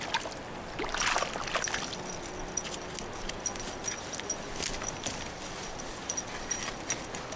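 Fishing reel being cranked, with quick repeated metallic ticking and scattered sharp clicks as a small trout is reeled in; one sharper click about halfway through.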